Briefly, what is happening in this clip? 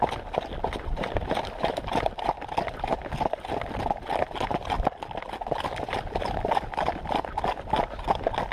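Hoofbeats of ridden horses, a grey Andalusian and the horse ahead of it, moving at a brisk pace on a dirt forest track: a fast, steady run of clops and thuds.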